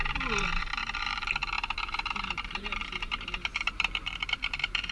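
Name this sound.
water splashing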